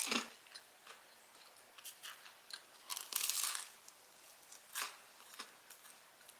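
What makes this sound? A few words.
bread crust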